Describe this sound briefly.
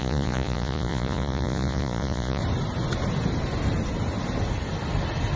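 KAMAZ truck's diesel engine running under load as the truck ploughs through slush and water over ice, its wheels churning and splashing, with wind on the microphone.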